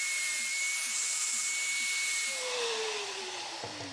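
Handheld angle grinder running at full speed with a high steady whine and a hiss as its disc cuts a stainless steel strip. About two and a half seconds in it is switched off and winds down with a falling pitch, and near the end it is set down on the table with a knock.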